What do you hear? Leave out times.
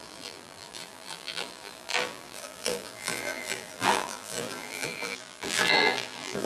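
Metal motorcycle engine parts and hand tools clinking, scraping and rattling in clusters of short knocks, with quiet gaps between, as the engine is taken apart.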